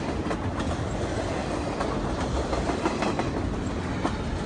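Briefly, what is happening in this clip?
CSX intermodal freight train's container and trailer cars passing close by at speed: a steady, loud rumble of steel wheels on rail, with repeated clicking as the wheels cross rail joints.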